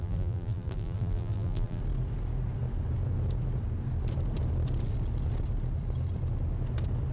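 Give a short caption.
Steady, loud, low rumble of a car driving, heard from inside the cabin: engine and road noise.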